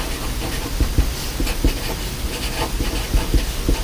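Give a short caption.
Felt-tip marker writing on a sheet of paper: faint, irregular scratching strokes of the tip across the page.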